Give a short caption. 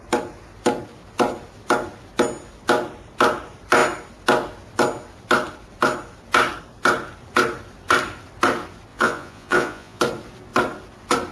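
Japanese adze (chouna) hewing a squared log beam.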